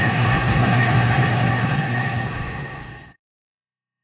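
Steady machine hum with faint high, steady whine tones from the leak-test bench equipment. It fades out about three seconds in.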